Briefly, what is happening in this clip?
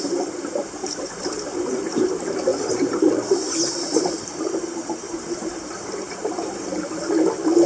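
Scuba breathing heard underwater: a steady crackle of bubbles and water.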